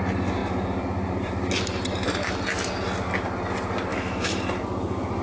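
A few light metallic clinks as a truck alternator is handled and worked against its mounting bracket, over a steady low machine hum.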